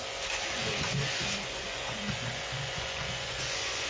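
Grooming brush rubbing through a corgi's thick coat, with three light clicks in the first second and a half, over a steady background hiss.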